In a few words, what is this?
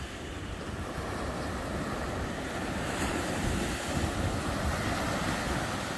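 lake waves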